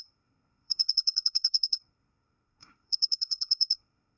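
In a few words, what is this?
cricket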